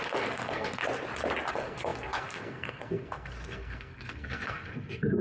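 Assembled schoolchildren clapping after a speech: dense clapping that thins out over about three seconds, with a short bit of voice near the end.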